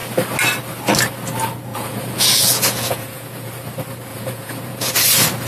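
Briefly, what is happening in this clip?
Camera handling noise.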